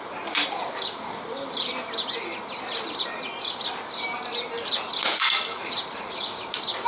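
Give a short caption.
Smith & Wesson M&P R8 CO2 revolver firing pellets, double action: four sharp pops at uneven intervals, the last two loudest with a short ringing tail.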